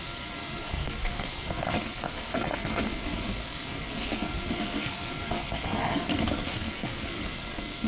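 Handling noise: a sharp click about a second in, then scattered light taps and rustles, over a steady hiss.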